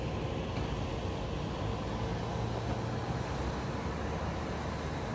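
Steady low rumble of road traffic, a little stronger about halfway through.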